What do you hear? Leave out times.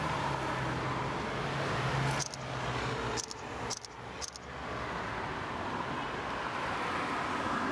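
Road traffic: cars driving past on a city street.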